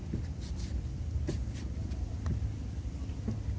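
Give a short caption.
A large kitchen knife cutting through a firm, unripe green mango held in the hand.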